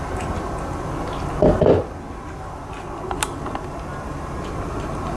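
Two dull knocks about a quarter of a second apart, less than one and a half seconds in, then a few faint clicks over quiet indoor room tone.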